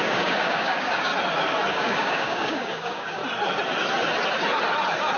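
Studio audience laughing, starting suddenly right after a punchline and going on for several seconds, easing off slightly towards the end.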